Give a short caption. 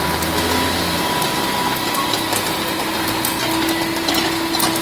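IHI mini excavator's diesel engine running steadily with a high hydraulic whine while the bucket and blade work loose soil.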